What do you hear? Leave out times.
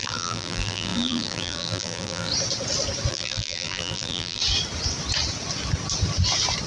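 Scattered rustling and light knocks of dry leaf litter and bamboo tubes being handled, with a few short bird chirps.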